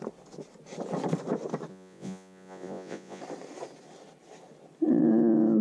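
Sheets of printer paper rustling and sliding as they are handled and lined up over a notebook. Near the end comes a louder steady pitched sound, held for just under a second.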